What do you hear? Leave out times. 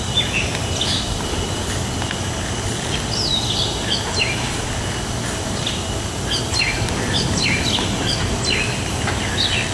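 Small birds chirping in short, scattered calls over a steady background hiss.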